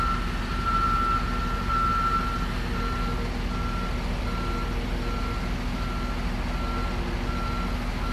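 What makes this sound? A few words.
reversing alarm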